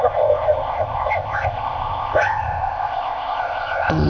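Emergency vehicle siren sweeping quickly up and down. About two and a half seconds in, a husky joins with one long howl that rises and then holds steady. Both stop abruptly about four seconds in, replaced by a low hum.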